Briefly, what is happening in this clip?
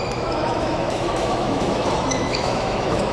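Badminton rackets hitting shuttlecocks in rallies on several courts: sharp, irregular smacks, some close and loud, over the steady chatter of many voices in a large hall.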